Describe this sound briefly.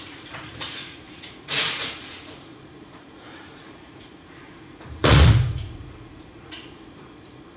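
A few light knocks and clicks.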